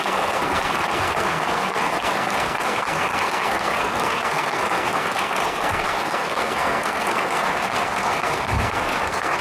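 A large audience applauding steadily: many hands clapping at once, sustained and even.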